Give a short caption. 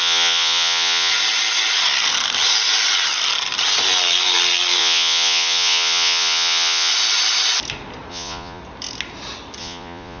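Cordless electric ratchet running steadily as it backs out the rocker-box bolts on a Harley-Davidson V-twin.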